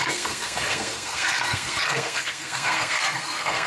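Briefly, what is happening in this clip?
A long metal ladle stirring sliced tomatoes through hot oil and masala in a large metal cooking pot.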